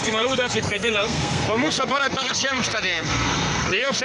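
A man talking over steady street traffic noise from motor vehicles.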